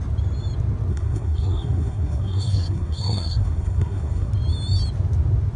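Newly hatched pigeon squab peeping: a series of short, high, squeaky cheeps, roughly one a second, over a steady low background rumble.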